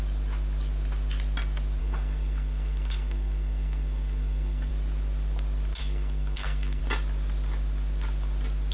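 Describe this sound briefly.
Close-up eating sounds: crisp papadum crunching and chewing, heard as scattered small clicks.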